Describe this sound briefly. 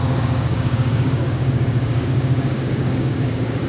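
MBTA commuter rail train passing at speed: a low steady drone from the diesel locomotive.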